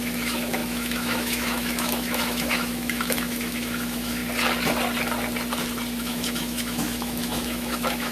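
Eggs being whisked in a bowl: quick, light scraping and clicking strokes that fall into a more even rhythm near the end. Under them is a frying pan's faint sizzle and a steady low hum.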